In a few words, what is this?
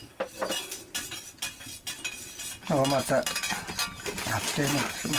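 spoon and mug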